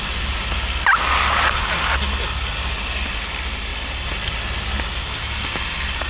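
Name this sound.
aircraft engine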